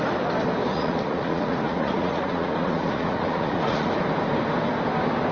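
Jelcz 120M city bus with manual gearbox, heard from inside the passenger cabin while driving: steady engine running and road rumble.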